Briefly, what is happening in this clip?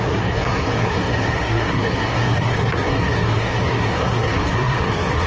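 Steady low room hum, with a few faint light clicks of a small screwdriver turning in the screws that hold the rotor-nut retainer on a Penn Clash II 2000 spinning reel.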